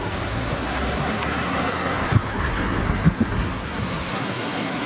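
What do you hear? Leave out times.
Wind buffeting the microphone over a steady rush of water, with a few sharp knocks.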